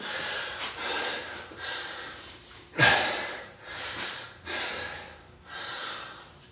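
A man breathing hard from exertion while holding and pulsing in a half squat: quick breaths about once a second, with two louder puffs, one about a third of the way in and one near the end.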